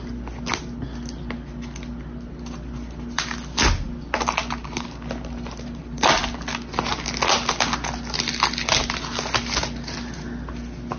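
Packaging being crinkled and torn by hand while unwrapping a small boxed set of rune dice: a few faint clicks at first, then a run of crackles and sharp snaps from about three and a half seconds in until about nine and a half seconds in.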